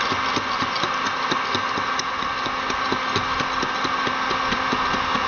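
Electric heat gun blowing with a steady whirring hum, while a scraper scrapes and crackles with many irregular clicks as it lifts heat-softened paint and non-skid texture off a fibreglass deck.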